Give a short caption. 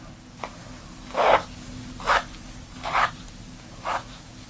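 Basting thread being pulled out of quilted fabric layers.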